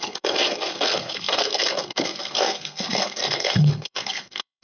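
Clear plastic packaging crinkling in irregular rustles as fingers work it open.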